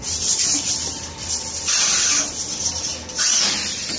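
Electric drill boring into a plastered wall, in two short bursts about a second and a half apart.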